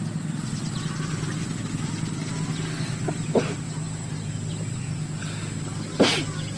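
Chicken clucking faintly against a steady outdoor background, with a short sharp noise about six seconds in that is the loudest sound.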